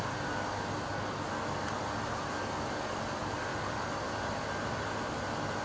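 Steady, even mechanical drone with a low hum and several faint constant tones, unchanging throughout.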